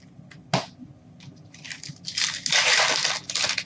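Hands handling hockey trading cards and foil pack wrappers: a single sharp click, then about two seconds of crinkling rustle.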